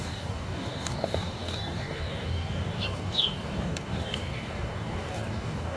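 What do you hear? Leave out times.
Outdoor ambience: a steady low rumble with a few faint high chirps and scattered light clicks.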